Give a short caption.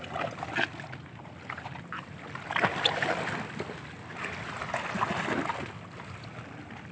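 Steady wind and surf noise at a rocky shoreline.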